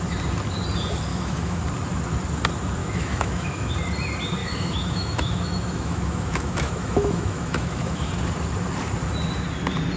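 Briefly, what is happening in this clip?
Small birds calling in short repeated chirping phrases.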